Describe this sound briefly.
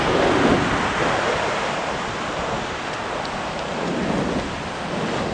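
Sea surf washing against coastal granite rocks.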